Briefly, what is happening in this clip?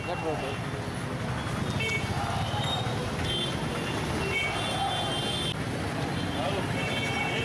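Busy street commotion: several people's voices shouting and calling over steady road traffic noise, with short high-pitched tones coming and going.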